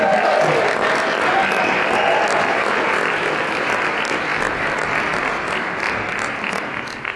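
Audience applauding at the end of a drum and vibraphone piece, with a cheer or two at the start. The clapping fades steadily and thins to a few last claps near the end.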